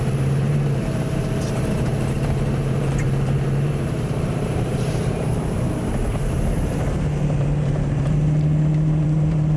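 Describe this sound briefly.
A car driving through strong wind: a loud, steady rush of wind and road noise under a low engine hum.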